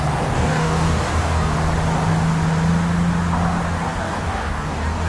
Williamsburg Bridge, Brooklyn, NY, USA - Williamsburg Bridge after Heavy Rain
Sounds of water from the rain and traffic.